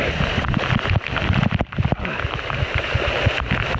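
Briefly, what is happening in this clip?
Rushing, splashing canyon water, with a low rumble and many small knocks throughout.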